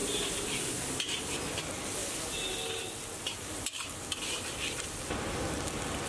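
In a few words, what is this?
frying food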